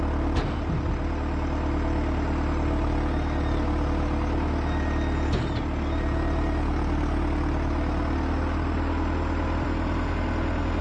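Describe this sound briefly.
Heavy diesel engine running steadily at a constant speed.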